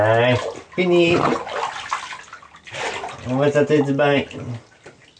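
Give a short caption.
Bathwater sloshing and splashing in a bathtub as it is poured over a Great Dane puppy, in short intermittent bouts.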